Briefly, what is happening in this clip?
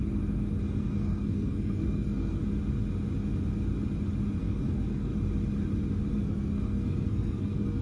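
Cabin noise of a Boeing 737-700 on approach, heard from a window seat over the wing. The CFM56-7B engines and the airflow make a loud, steady low rumble with a constant hum.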